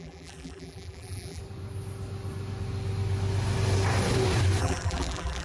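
Amtrak passenger train approaching and passing close by at speed. A low rumble of the locomotive and wheels builds steadily and peaks in a loud rush near the end as the coaches sweep by.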